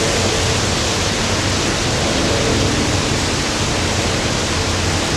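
Steady, even hiss of background noise. No distinct scraping from the stone on the blade stands out from it.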